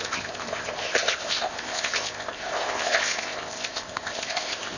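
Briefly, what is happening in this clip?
Double-bladed kayak paddle dipping into seawater beside an inflatable kayak.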